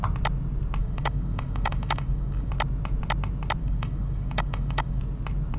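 Computer mouse button clicking in a quick, irregular run of about five clicks a second as strokes of handwriting are drawn in a paint program, over a faint steady low hum.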